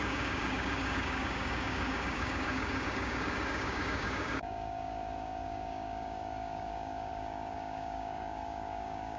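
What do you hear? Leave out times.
Mercedes 420SEL's 4.2-litre V8 idling with one cylinder not firing, a misfire that shakes the engine.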